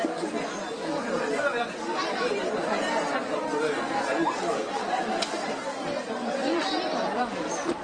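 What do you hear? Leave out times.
Spectators' overlapping chatter: several voices talking at once at a steady level, none of them clear enough to follow.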